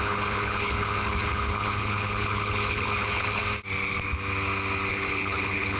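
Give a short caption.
Gyroplane engine and propeller running steadily in flight, recorded on board.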